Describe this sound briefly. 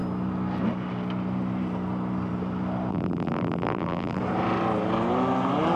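Mk1 Ford Escort rally car's two-litre engine being driven hard, its note rising and falling again and again through gear changes and corners.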